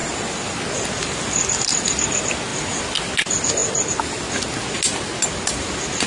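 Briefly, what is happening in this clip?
Insects, crickets by their sound, trilling steadily in high pulsed chirps.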